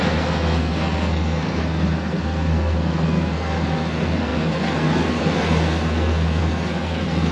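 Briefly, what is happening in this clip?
Boston Whaler's outboard engines running steadily, a low hum under a wash of water and wind noise.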